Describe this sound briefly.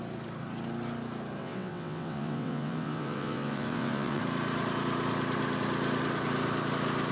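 Mitsubishi 6A13 2.5-litre V6 engine just started.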